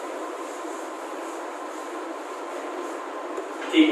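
Steady, even background noise in a room, with no rhythm or strokes in it, and a brief louder sound right at the end.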